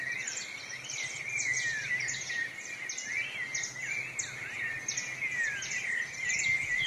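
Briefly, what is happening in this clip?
Pre-dawn chorus of wild birds, which the uploader identifies as sabiás (thrushes) and saffron finches: many overlapping chirps and short whistled glides.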